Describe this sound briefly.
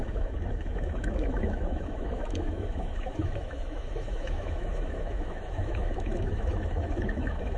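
Underwater ambience heard through a camera's housing: a steady, muffled water rush with scattered faint clicks.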